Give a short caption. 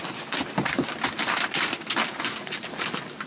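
Rough collie puppy and its mother scuffling in a wire pen.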